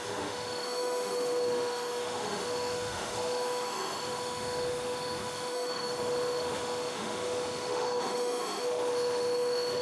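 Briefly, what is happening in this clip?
Helix Turbo upright vacuum cleaner running steadily on carpet, with a constant whine over its motor noise and small swells in loudness as it is pushed back and forth.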